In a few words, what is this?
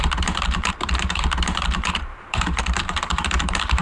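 computer keyboard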